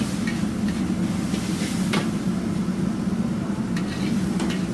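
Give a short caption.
Stir-frying noodles in a wok: a long metal ladle stirs and scrapes through the food, with a few sharp clicks of the ladle against the wok, and sizzling over a steady low rumble.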